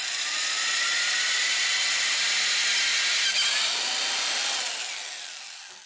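Corded Black & Decker electric drill running a twist bit through a model rocket's paper body tube. The motor whine holds steady and loud, then winds down near the end.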